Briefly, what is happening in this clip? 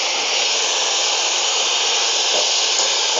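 Maktec cut-off saw motor, fitted with a toothed blade, running steadily at full speed as it cuts through beef bones and meat.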